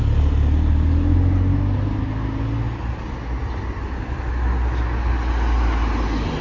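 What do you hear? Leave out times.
Road traffic.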